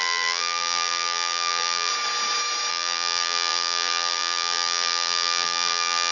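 Stand mixer motor running steadily with its wire whisk beating mashed potatoes in a steel bowl; the whine steps up slightly in pitch about half a second in.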